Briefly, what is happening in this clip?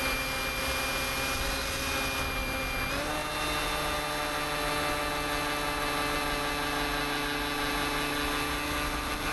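Brushless electric motor (Tower Pro 2408-21) spinning a 7x6 propeller, heard from a camera on board the RC plane: a steady whine made of several tones.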